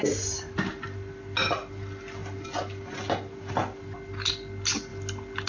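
Kitchen clatter: a scrape as chopped lettuce is pushed off a wooden cutting board into a glass bowl, then a series of separate knocks and clinks of a knife and dishes against the board and the steel counter. A faint steady hum runs underneath.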